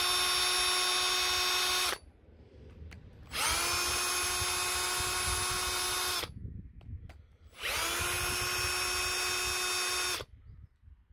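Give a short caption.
Electric drill-driver backing out the screws from a power tool's plastic housing.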